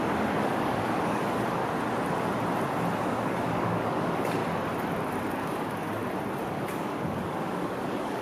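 Steady rumble of a Seibu electric commuter train running away down the line, slowly fading, with two faint ticks partway through.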